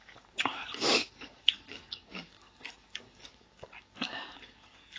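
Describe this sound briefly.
Close-miked chewing of a crunchy shredded carrot and papaya salad: irregular crunches and wet mouth clicks, with a few louder bites.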